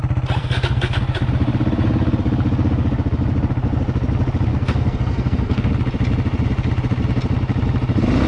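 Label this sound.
motorcycle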